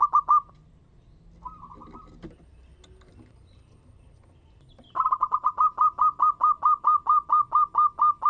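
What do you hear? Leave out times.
Zebra dove (perkutut) cooing in quick trilled runs of clipped notes.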